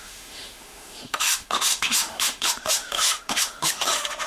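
A spoon scraping in quick, rasping strokes, about five a second, starting a little over a second in, as it works seasoned butter.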